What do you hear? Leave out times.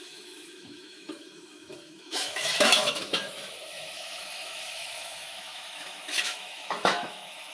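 Scattered sharp clinks and knocks of household clatter, about nine in all at uneven gaps.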